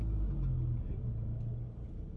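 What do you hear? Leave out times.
Off-road 4x4's engine pulling along a dirt trail, its pitch rising and falling with the throttle.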